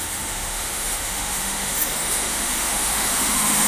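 A car approaching on wet asphalt, its engine hum and the hiss of its tyres growing steadily louder.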